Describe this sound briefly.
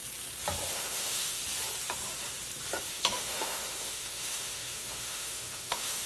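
Sliced mushrooms and diced shallots sizzling steadily in hot olive oil in a skillet, while a utensil stirs them with scattered knocks and scrapes against the pan.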